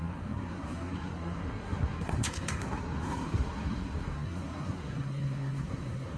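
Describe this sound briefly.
Steady low rumble of highway traffic mixed with the bike rolling over grass.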